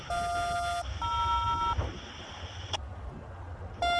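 Railroad radio scanner sending a series of steady touch-tone-style beeps, each a pair of tones under a second long, with a pause of about two seconds before the last one. A short click comes near the three-second mark, over a low background rumble.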